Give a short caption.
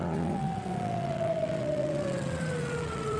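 Passing road traffic: large tour coaches and motorcycles driving by, with steady engine and tyre noise.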